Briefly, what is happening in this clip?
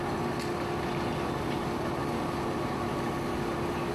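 Fire truck engine idling: a steady drone with a constant hum, broken by three short dropouts.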